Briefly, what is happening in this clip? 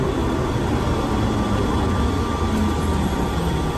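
Airport Plane Train, a rubber-tyred automated people mover, heard from inside the car as it runs and slows into a station. Its steady rumble with a faint hum eases off slightly as it comes to a stop.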